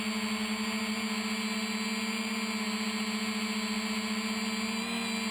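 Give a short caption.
3DR Iris+ quadcopter's four electric motors and propellers buzzing steadily in flight, heard up close from the camera on board.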